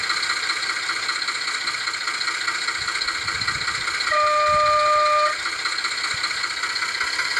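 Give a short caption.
Sound card in an Accucraft Baguley model diesel locomotive playing a diesel engine idling with a fast, even rattle through its small speaker.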